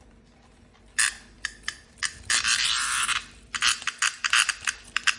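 A small cicada, Platypleura kaempferi, held between fingers and buzzing harshly. A few short buzzes start about a second in, then a longer buzz about two and a half seconds in, then a fast run of pulses. This is the protest buzz a handled cicada gives.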